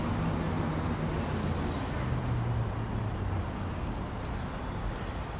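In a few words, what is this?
engine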